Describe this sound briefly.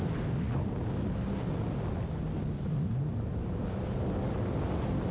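Jet ski engine running under way, with wind on the microphone.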